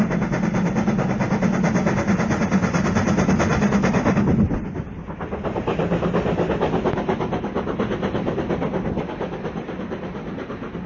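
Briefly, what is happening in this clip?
GWR Manor class 4-6-0 steam locomotive No. 7812 Erlestoke Manor working hard up a steep bank, its exhaust beats growing steadily louder as it approaches.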